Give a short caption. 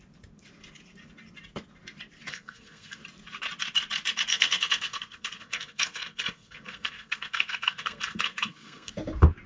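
Scraping and knocking as gypsum filler is worked out of a metal bowl and packed into an empty silicone cartridge.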